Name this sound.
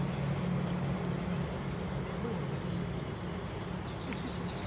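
motor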